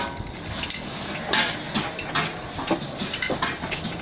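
Narrow-gauge Baldwin 4-6-0T steam locomotive No. 778 moving off slowly, with irregular metallic clanks and knocks from its running gear and wheels over the track.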